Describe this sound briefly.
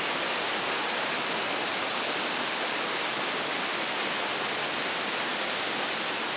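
Waterfall spilling over a stone mill wall onto rocks: a steady, unbroken rush of falling water.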